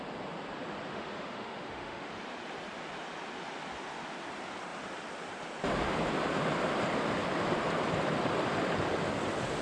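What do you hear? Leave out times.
Steady rush of a shallow mountain river running fast over stones.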